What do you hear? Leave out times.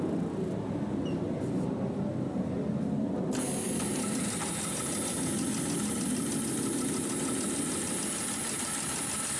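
HighTex 71008 automatic pattern sewing machine running a programmed stitch cycle, sewing a box-and-X reinforcement pattern through thick harness webbing: a fast, even needle rhythm with a steady whine.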